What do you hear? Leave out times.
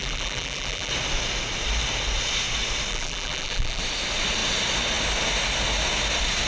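Wind buffeting the action camera's microphone as a wakeboard is towed across the water, with the rush and hiss of water and spray off the board.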